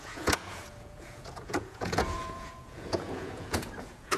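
A portable fridge on its slide being pulled out and opened: a run of clicks and knocks from the latches and the sliding tray, with a rumbling slide from about halfway through and two short steady tones along the way.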